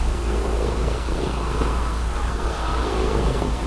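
A domestic cat purring steadily.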